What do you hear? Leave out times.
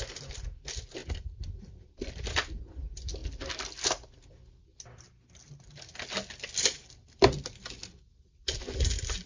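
Costume jewelry being rummaged by hand: beads, bead bracelets and metal chains clinking and rattling against each other in irregular clatters.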